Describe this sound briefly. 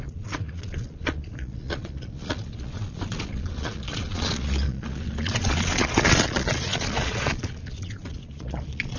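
Close-miked chewing and crunching of breaded, cheese-filled jalapeño bites (Sonic Ched 'R Peppers), with wet mouth clicks throughout.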